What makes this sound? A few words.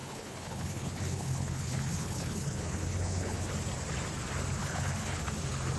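boat engine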